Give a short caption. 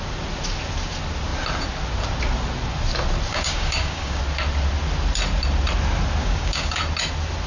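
Irregular metallic clicks and clinks of hand tools on metal, as hydraulic hose fittings are undone from a backhoe's control valve, over a steady low rumble.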